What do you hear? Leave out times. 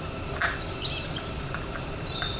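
Metal spoon clicking and scraping against small plastic dessert cups as chopped Toffifee pieces are dropped onto the cream.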